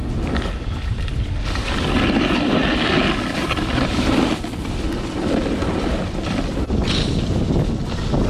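Wind buffeting the microphone of a handheld camera on a moving snowboarder, with the steady hiss and scrape of a snowboard sliding over snow, louder from about two seconds in.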